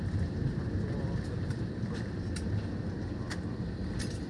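Cabin noise inside an AirAsia Airbus A320-family jet rolling along the runway just after landing: a steady low rumble of engines and wheels, with a few faint rattles.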